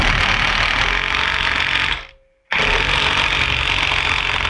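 Metabo HPT WR36DB 36-volt cordless half-inch impact wrench hammering an axle nut tight on a wheel hub. It runs in two long bursts, with a brief stop about two seconds in.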